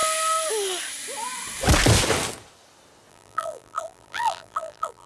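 A woman's drawn-out cry of delight as she swings on a rope, then a loud crash about one and a half seconds in as she slams into something hard. After a short pause come several short, whimpering gasps and cries of shock.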